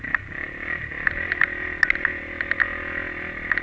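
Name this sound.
ATV engine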